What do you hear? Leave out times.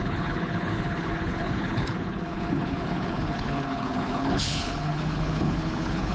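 Lodal EVO garbage truck running at the curb, its hydraulics whining and shifting in pitch as the cart tippers lift and dump wheeled carts into the hopper, with knocks and clatter of the plastic carts.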